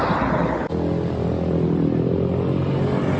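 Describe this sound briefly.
City street traffic: a vehicle passing.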